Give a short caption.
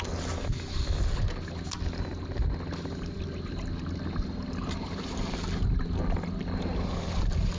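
Steady low hum of a bass boat's electric trolling motor.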